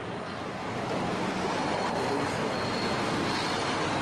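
Road traffic noise, swelling about a second in as a vehicle passes close by.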